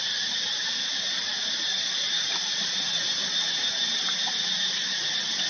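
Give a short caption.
Steady, high-pitched insect chorus that drones on without a break or change in pitch.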